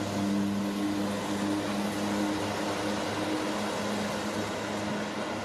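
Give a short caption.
Diesel-electric freight locomotive passing with its engine running.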